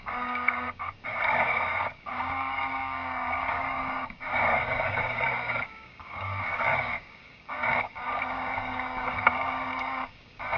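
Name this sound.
model boat motor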